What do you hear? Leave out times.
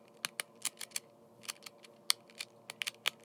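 Shengshou magnetic Rubik's Clock being scrambled by hand.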